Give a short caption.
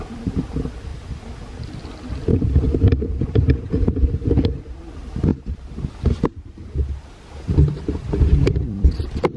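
Handling noise on a camera's built-in microphone.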